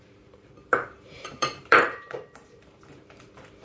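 A whisk knocking and clinking against a glass mixing bowl while beating eggs and sugar: a handful of sharp knocks with a short glassy ring, bunched between about one and two and a half seconds in, over a faint steady hum.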